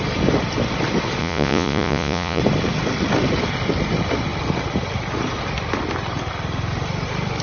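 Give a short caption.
Wind buffeting the microphone from a moving vehicle, in uneven gusts over a steady low rumble of the ride.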